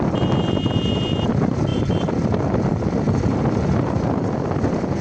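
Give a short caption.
Wind rushing over the microphone of a rider moving at highway speed, mixed with engine and road noise.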